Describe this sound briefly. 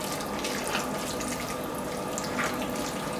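Two plastic serving spoons tossing saucy spiral pasta and minced meat together in a ceramic baking dish: soft wet squelching, with a few short clicks of the spoons against the dish.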